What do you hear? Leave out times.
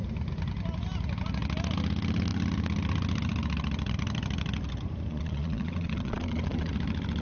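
Cruiser motorcycle engine running while riding along the road, with wind on the microphone.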